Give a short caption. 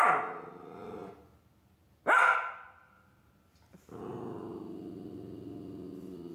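Australian Shepherd puppy barking at its own reflection in a mirror: about ten sharp barks, singly and in quick pairs, with long low growls between them.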